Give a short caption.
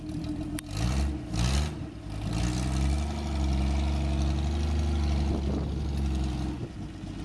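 1954 Ford F100's original 223 cubic-inch straight-six running as the pickup is driven off.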